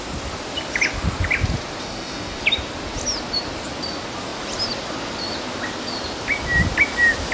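Nightingale singing: sharp down-sweeping notes and short whistles, then a run of repeated lower chirps near the end. Wind rumbles on the microphone in gusts.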